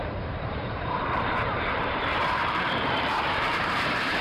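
Red Arrows' BAE Hawk T1 jets flying past in formation: rushing jet engine noise that grows louder from about a second in.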